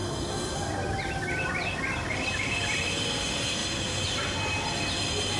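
Steady outdoor background noise with a low hum, and a quick run of short, high, falling chirps about one to two and a half seconds in, with a few single chirps later.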